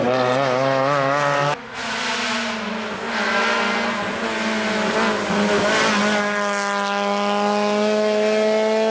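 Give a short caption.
Suzuki Swift rally car's four-cylinder engine at full throttle on a tarmac rally stage. The note climbs steadily through each gear and drops at each upshift or lift for a corner, several times over. The engine note jumps abruptly a few times.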